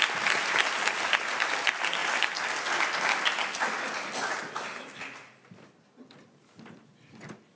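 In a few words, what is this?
applause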